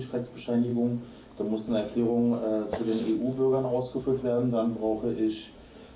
Ein Antrag auf Arbeitslosengeld II für EU-Bürger im Rahmen des Hauptmann-von-Köpenick-Dilemmas. Ein Gespräch über das gut behütete Erbe preussischer Bürokratie.